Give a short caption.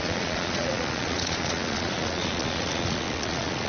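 Steady rain falling on garden plants and standing water, with scattered light ticks of individual drops.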